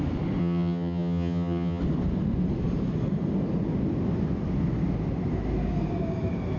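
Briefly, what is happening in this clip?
Metro train running through an underground station: the rumble of the cars and wheels, with the traction motors' whine rising in pitch as the train gathers speed.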